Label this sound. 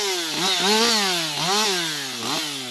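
chainsaw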